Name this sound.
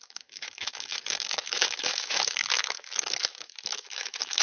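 plastic wrapper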